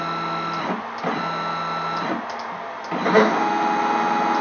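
A stepper motor on the bench test is being run in short jogs by its driver. It gives a steady whine that stops briefly about a second in, runs again, stops near the two-and-a-half-second mark, and starts again about three seconds in at a lower pitch.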